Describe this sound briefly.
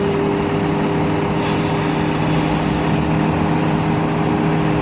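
Volvo FM 330 skip-loader truck running steadily while its hydraulic swing arms lift a loaded skip on chains up over the bed. The engine and hydraulic hum shifts pitch a couple of times as the arms move.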